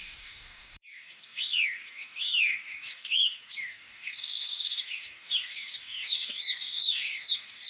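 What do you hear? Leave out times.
Wild songbirds calling.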